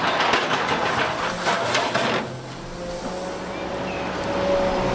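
Large tracked excavator with a hydraulic rock grab working armour stone: repeated knocks and clatter of rock for the first two seconds or so, then the machine's steadier running noise with a faint whine.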